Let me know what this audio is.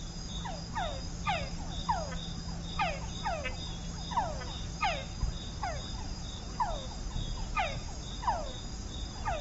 Soundscapes > Nature
Frogs and crikets at night south pacific of Costa Rica
Crickets and Toads in a small lagoon in South Pacific of Costa Rica at night.